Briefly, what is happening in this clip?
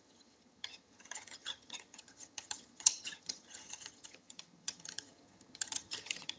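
A knife blade shaving thin slices off a hard, dried-out Palmolive bar soap.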